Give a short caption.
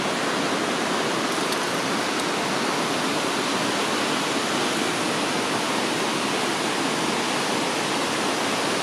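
A steady rushing noise with no tones in it, like falling water or wind.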